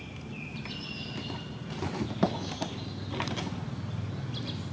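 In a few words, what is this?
ambience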